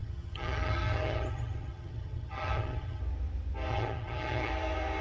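Amtrak P42DC Genesis locomotive's air horn sounding as the train approaches: a long blast about half a second in, a short one around two and a half seconds, then another long blast from almost four seconds on, over a steady low rumble.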